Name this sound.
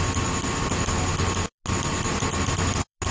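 mouse wheel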